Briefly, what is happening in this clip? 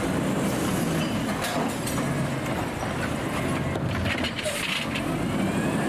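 Automated side-loader garbage truck's diesel engine running, its pitch rising and falling several times as it revs up and settles.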